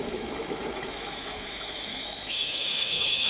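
A hiss that comes in faintly about a second in and turns much louder about two and a half seconds in.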